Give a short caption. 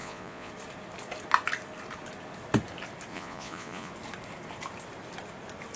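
Welsh corgi chewing and biting a peeled banana taken from a hand: a scatter of small mouth clicks.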